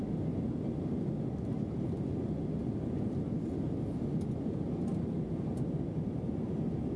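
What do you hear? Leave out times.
Steady cabin noise of an Airbus A320 in flight, heard from a window seat: the even, low rush of the jet engines and the airflow over the fuselage, unchanging throughout.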